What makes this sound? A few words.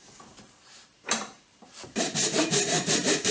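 hand saw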